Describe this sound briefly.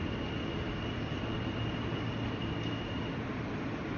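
Interior running noise of an Alstom-built R160B subway car in motion: a steady rumble and hiss.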